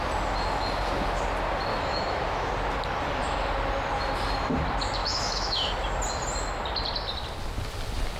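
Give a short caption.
Birds chirping and calling in woodland.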